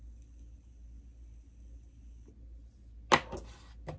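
A vape being puffed. For about two and a half seconds the device gives a faint, steady, high-pitched whine while it is drawn on, and about three seconds in there is a sudden loud breath out as the vapor is exhaled.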